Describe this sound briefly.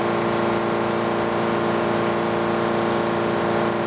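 Old sawmill running between cuts: the large circular head saw spins free while the mill's engine runs steadily, a loud even hum with several held tones.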